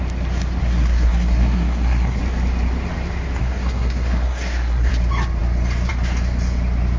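Scania R420 truck's straight-six diesel idling steadily with no muffler fitted, giving an open, unsilenced exhaust note.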